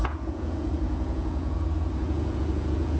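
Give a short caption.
1985 Corvette's 5.7-litre Tuned Port Injection V8 running at idle, loud and steady through the exhaust.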